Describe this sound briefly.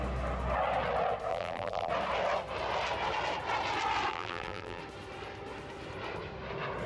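Jet engine roar of a CF-18 Hornet fighter making a low pass.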